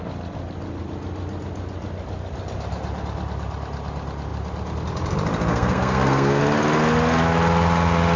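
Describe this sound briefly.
UH-10F hovercraft's engine and fan running steadily.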